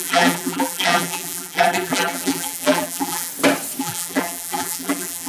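Hand-cranked stainless steel meat mixer being turned, its paddles churning ground pork with seasoning and water. It gives a regular metallic clank about three times every two seconds.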